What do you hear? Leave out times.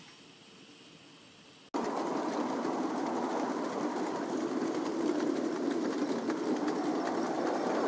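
Live-steam 1/8-scale model of a Pennsylvania Railroad Q2 duplex locomotive running on its track.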